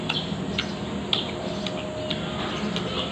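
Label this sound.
bird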